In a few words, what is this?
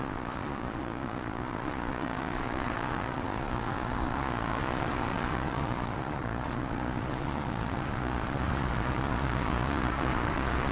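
diesel locomotive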